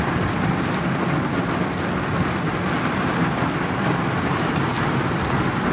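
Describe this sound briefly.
Steady rain on a car's windshield and roof, heard from inside the car.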